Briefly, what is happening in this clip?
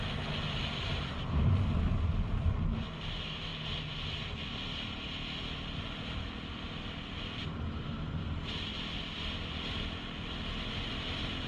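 Dirt bike engine running at road speed under the rider, its pitch rising and falling a few times as the throttle changes.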